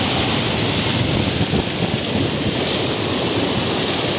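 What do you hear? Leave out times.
Muddy floodwater rushing over a submerged road in a steady, even rush, with rain falling.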